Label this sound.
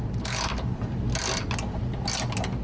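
ratchet wrench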